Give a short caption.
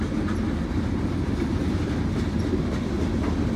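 Norfolk Southern freight train cars rolling steadily past, wheels clicking over the rail joints.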